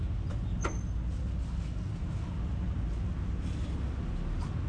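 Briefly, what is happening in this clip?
Meat cleaver chopping roasted meat on a wooden chopping block: scattered single chops.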